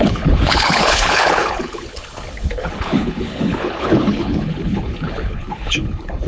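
Water splashing as a released trevally kicks away from the side of the boat, loudest about half a second in, then water lapping against the hull with wind on the microphone.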